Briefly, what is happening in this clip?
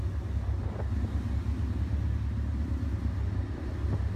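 Pilot boat's engine running steadily at speed, a loud, even low drone.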